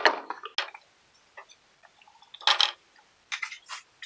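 Chopped bottle gourd cubes being tipped into a pressure cooker onto dry lentils: a few soft taps and a short patter of pieces landing, the loudest a little under three seconds in, then a few light ticks.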